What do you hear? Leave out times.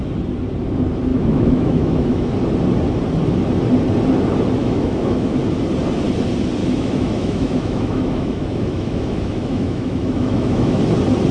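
A steady low rushing wind sound, as of air streaming past in flight through clouds, with a faint held low tone underneath.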